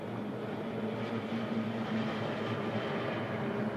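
The two-stroke outboard motors of six racing boats are running together at full throttle as the boats speed toward the flying-start line. Together they make a steady drone that grows slightly louder.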